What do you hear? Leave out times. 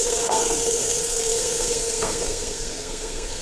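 Pots simmering on the stove.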